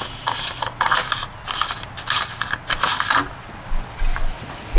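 Plastic coolant reservoir cap of a Ford Crown Victoria being twisted off by hand: a string of irregular small plastic clicks and taps, with a couple of dull thumps near the end.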